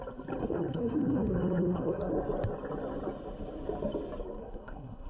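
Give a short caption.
Scuba diver breathing through a regulator underwater.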